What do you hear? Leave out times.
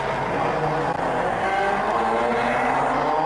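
Racing hatchback's engine running hard on a circuit, its pitch rising and falling as the car drives.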